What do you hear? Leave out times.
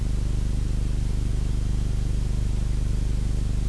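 Cessna 172 piston engine and propeller droning steadily at cruise power, heard faintly under an even hiss as through the aircraft's intercom audio feed.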